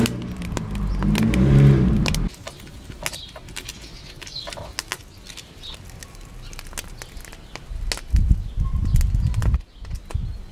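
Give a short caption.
Wood fire crackling inside a steel wheel-rim stove, with many sharp pops and snaps.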